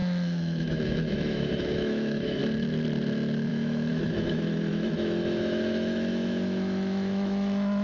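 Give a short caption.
Formula 4 race car's turbocharged four-cylinder engine at racing speed, heard from on board, its note climbing through the gears and dropping sharply on braking downshifts several times.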